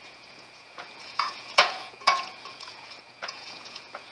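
A metal spoon knocking against an aluminium cooking pot as roasted cumin is tipped onto thick beef masala, the two loudest knocks about one and a half seconds in and half a second apart. Near the end a spatula is stirring and scraping in the pot, over a faint steady hiss.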